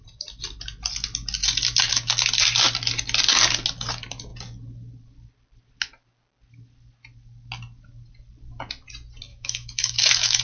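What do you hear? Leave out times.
Trading cards and their pack wrappers being handled by hand.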